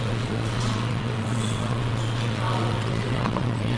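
Loud, steady low-pitched motor hum that does not change, with faint voices in the background and a light click about three and a half seconds in.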